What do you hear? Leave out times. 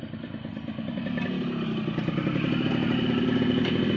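Yamaha RX100's 98 cc two-stroke single-cylinder engine running steadily at a fast idle, a quick even putter.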